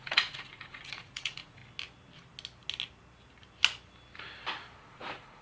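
Hard plastic toy lightsaber parts being handled and pulled apart: a string of irregular small clicks and knocks, the loudest right at the start and about three and a half seconds in.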